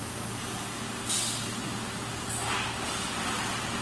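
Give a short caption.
Steady hum of a PET preform injection moulding machine running, with three short hisses of compressed air.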